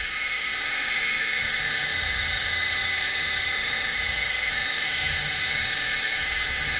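Walkera Scout X4 quadcopter's brushless motors spinning at armed idle on the ground: a steady whine of several tones over a low rumble, swelling slightly about half a second in.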